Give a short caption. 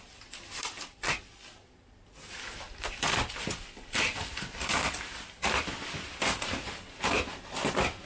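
Bubble wrap and packing tape being cut with a utility knife and pulled off a cardboard box: irregular bursts of crinkling, rustling and tearing.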